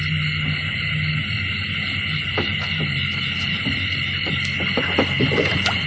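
A small engine running steadily under a constant high-pitched shrill drone, with a few soft knocks in the second half.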